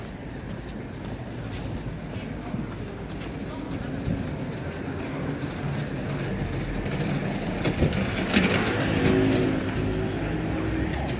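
City street ambience: a steady low rumble of road traffic that grows louder as the junction comes near, with people's voices close by for a couple of seconds near the end.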